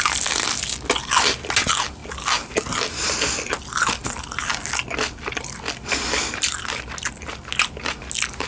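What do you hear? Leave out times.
Close-miked biting and chewing of cheese-sauce-covered fried chicken wings.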